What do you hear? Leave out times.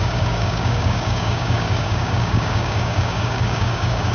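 Steady low drone of diesel engines: a Cat 312 hydraulic excavator working as it loads soil into a dump truck, with the Mitsubishi Fuso dump truck's engine idling beside it.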